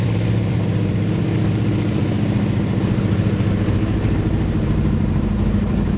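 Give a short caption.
Float plane's engine and propeller heard inside the cabin, throttling back.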